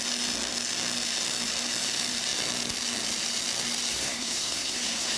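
Gasless self-shielded flux-core (Innershield) arc welding from a 110-volt welder, running a straight bead with no weave along a butt joint between two plates. The arc gives a steady, even sizzling crackle.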